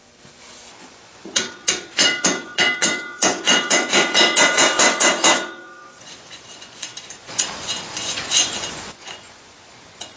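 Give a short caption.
Socket ratchet clicking in quick runs with light metallic clinks, tightening the bolts of a truck driveshaft's rear U-joint at the pinion yoke.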